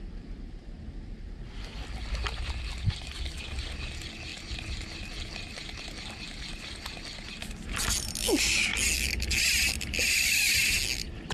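Small spinning reel (Ryobi Smurfs 500) being cranked on an ultralight rod, a steady fine whirring tick as the line is wound in. About seven and a half seconds in come a few sharp knocks and then a louder rasping burst lasting over a second.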